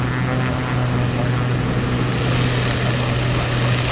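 Cessna 208B Grand Caravan EX's Pratt & Whitney PT6A-140 turboprop running at taxi power: a steady low propeller drone over a rushing noise as the aircraft taxies.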